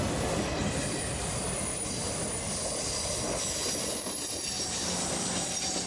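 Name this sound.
train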